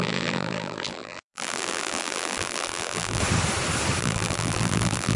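A motorbike engine hum fading away, then, after a brief dropout, the steady rushing of a waterfall.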